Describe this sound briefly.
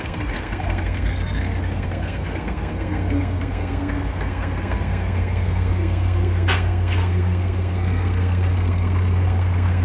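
Passenger train rolling slowly past, its coaches running on the rails over a steady low diesel locomotive drone.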